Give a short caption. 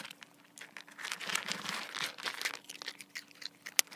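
Cats chewing dry kibble close to the microphone, crisp crunching in bursts of dense clicks with short pauses between mouthfuls, and pellets clicking against the PVC foam-board bowl.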